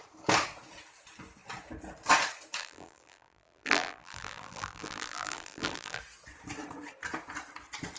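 Cardboard shipping box being torn open by hand: sharp rips of cardboard and packing tape about half a second, two seconds and four seconds in, then continuous crackling and scraping as the flaps are pulled apart.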